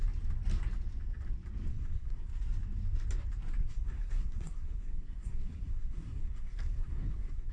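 Ride noise inside the upper deck of a moving trolleybus: a steady low rumble with scattered rattles and knocks from the body.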